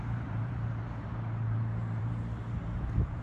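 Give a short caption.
Road traffic noise.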